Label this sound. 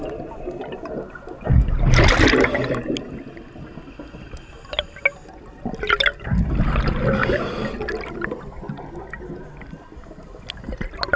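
bubbles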